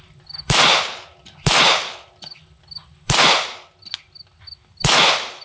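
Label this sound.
pistol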